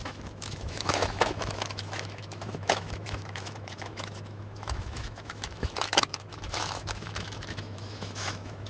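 Paper pattern pieces and brown drafting paper rustling and crinkling as they are handled and folded on a table, in irregular bursts with short pauses between.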